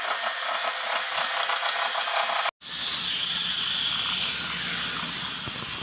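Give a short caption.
Steady, loud hiss of compressed air blowing from a hose fed by a PG 450-150 portable air compressor, with the compressor running underneath.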